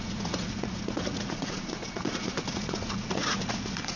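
Hoofbeats of a horse cantering on sand footing: a run of short, dull thuds.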